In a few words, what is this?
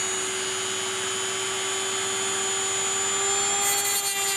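rotary tool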